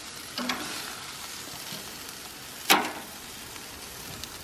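Chicken pieces sizzling on a perforated grill pan over a gas grill, a first searing to about 10–15% cooked. Metal tongs give a soft knock just over half a second in and a sharp clack about three seconds in as pieces are lifted off.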